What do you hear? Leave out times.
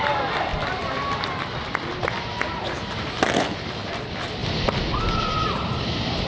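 Bullpen ambience of indistinct voices and chatter, with a few sharp pops of pitches hitting a catcher's mitt.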